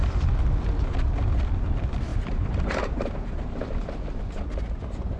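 Wind buffeting the microphone outdoors: a steady, deep rumble, with one short, sharper noise about two and a half seconds in.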